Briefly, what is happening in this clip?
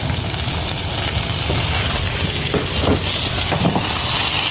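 Sliced mushrooms and onions sizzling in a hot frying pan with freshly added dark sauce: a steady hiss, broken by a few light clicks and scrapes as a slotted spatula stirs the pan.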